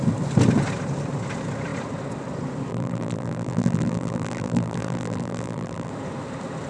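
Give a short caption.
Car cabin noise while driving on a snow-covered highway: a steady drone of engine and tyres on the road.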